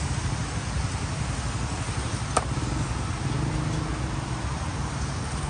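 Steady rumble of passing road traffic, with one sharp clink a little under two and a half seconds in.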